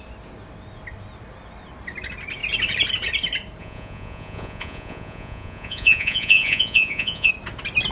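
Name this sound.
bird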